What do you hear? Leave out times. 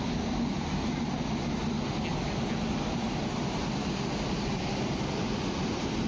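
WAP7 electric locomotive pulling slowly out, giving a steady, even mechanical hum and rumble with no breaks.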